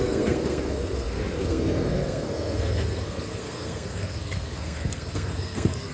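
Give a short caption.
Outdoor summer ambience: insects chirping in a faint, even rhythm over a steady high tone and a low rumble.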